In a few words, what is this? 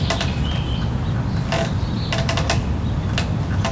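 suspension straps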